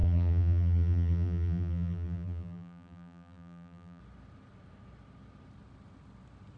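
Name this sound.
boat engine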